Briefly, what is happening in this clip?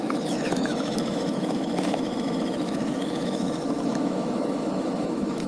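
Steady rushing hum of the air handler with its blower running. High squeaks glide up and down over it and a few sharp clicks sound.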